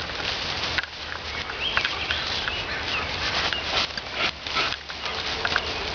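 Long grass rustling and swishing as a Great Dane cross runs through it carrying a long stick, with many small crackles and light knocks.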